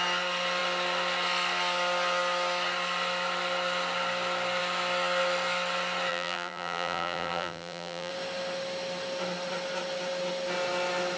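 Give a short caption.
CNC 3018 Pro Max router's milling motor running steadily while a 30-degree V-bit cuts a relief into beech wood.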